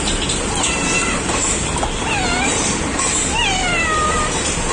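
A cat meowing about three times, each call a drawn-out meow that slides down in pitch, the longest about three and a half seconds in.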